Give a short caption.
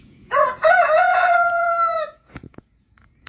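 Orpington and Marans roosters crowing in turn: three crows.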